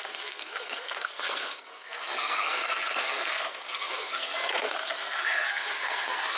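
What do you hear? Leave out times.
Electric RC scale crawler trucks driving through a muddy creek pool, motors and gears whining while the tyres churn and splash in the mud.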